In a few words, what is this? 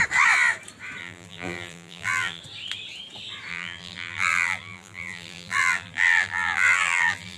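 crow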